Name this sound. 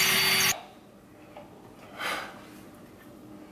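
drill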